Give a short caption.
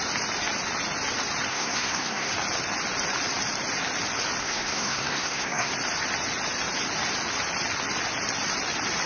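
Steady rain, an even hiss heaviest in the high end, with no single drops standing out.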